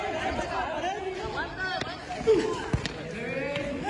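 Players and spectators shouting and calling over each other during a football game, with a few sharp knocks of the ball being kicked on concrete, the loudest about two and a half seconds in.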